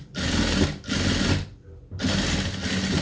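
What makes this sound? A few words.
sewing machine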